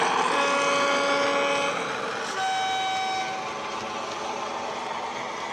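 Sound of a Class 37 diesel locomotive played by an ESU LokSound HiFi DCC sound decoder through the model's speaker: the English Electric engine running under a two-tone horn, a lower note held for over a second, then a higher note for about a second. The engine sound then fades as the model runs away.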